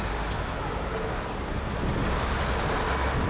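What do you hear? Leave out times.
Wind rumbling on the microphone of a moving bicycle's camera.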